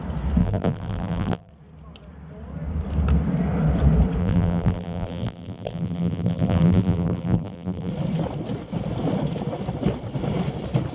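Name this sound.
wind noise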